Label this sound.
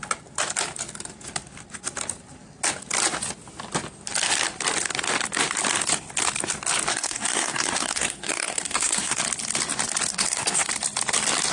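plastic packaging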